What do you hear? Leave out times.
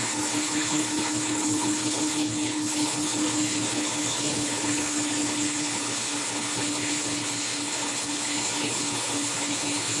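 Carpet-cleaning extractor's vacuum running steadily while its wand is drawn across carpet: a constant motor drone with a high whine over the hiss of suction.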